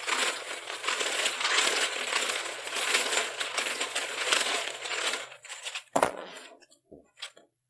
This is a sound I created that is meant to replicate the sound of a bingo spinner spinning bingo balls. At the end, a ball drops and rolls an inch or so. This sound was made using 3D printed balls and two colanders.
Balls, Bingo, Rolling